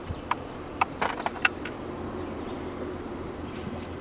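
A trotline being hand-pulled over the side of a bass boat: a quick run of sharp clicks and knocks about a second in, over a steady low hum.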